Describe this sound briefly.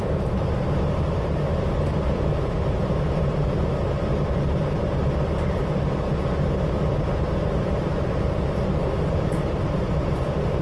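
Steady low drone of a New Flyer XD60 articulated diesel bus, heard from inside the passenger cabin: engine hum and running noise that holds even throughout.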